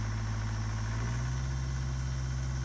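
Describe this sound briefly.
Inboard marine diesel engine idling steadily.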